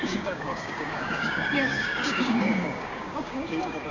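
A horse whinnying in one long call about a second in, over the chatter of many voices.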